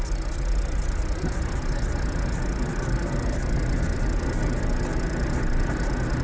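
Road traffic: a box truck and then a van drive past, over a steady low rumble. The sound is loudest about five and a half seconds in.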